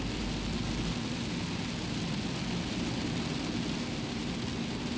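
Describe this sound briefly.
Heavy rain pelting a motorhome's windscreen and cab, over the steady hum of its engine and tyres on the wet road.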